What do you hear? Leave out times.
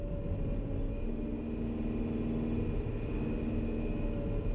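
Caterpillar 963 track loader's diesel engine running under load, heard from inside the cab, with a whine that comes and goes as the operator works the bucket.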